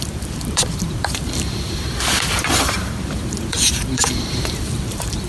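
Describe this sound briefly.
Wooden spatula scraping and knocking against an iron skillet as cooked ground meat is scooped out of it: a handful of separate sharp clicks and knocks.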